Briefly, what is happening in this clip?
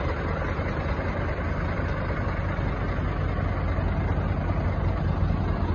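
Scania P270 tanker truck's diesel engine idling steadily.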